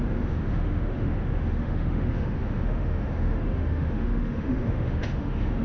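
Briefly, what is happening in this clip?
Steady low rumble of the Roosevelt Island Tramway cabin travelling along its aerial cables, heard from inside the cabin.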